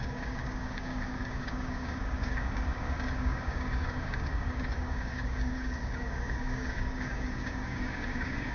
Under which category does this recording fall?
Soundscapes > Nature